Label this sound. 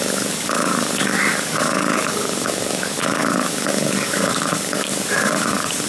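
cat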